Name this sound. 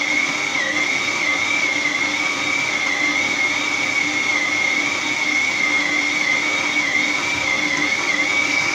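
stand mixer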